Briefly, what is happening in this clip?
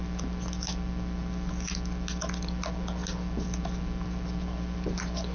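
Hand-handling noises of shock cord and tape being worked while a knot is finished off.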